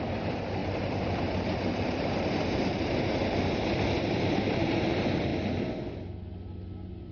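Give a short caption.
Vervaet self-propelled sugar beet harvester at work.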